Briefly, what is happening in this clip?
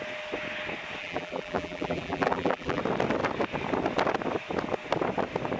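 Gusty wind buffeting the microphone, a loud, uneven rumble with irregular thumps, that covers most other sound.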